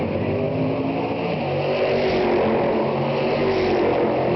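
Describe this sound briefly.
Stock Car Brasil V8 race cars running on the circuit, their engines heard continuously as cars come past the fence. Several engines overlap, their pitch rising and falling.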